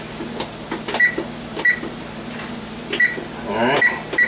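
Kenmore electric range's touchpad control panel beeping as its buttons are pressed to set the oven temperature: five short, high beeps, each with a key click.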